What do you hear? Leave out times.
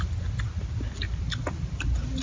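A person chewing raw calamansi fruit close to the microphone: scattered small wet clicks and crunches from the mouth, over a low steady hum.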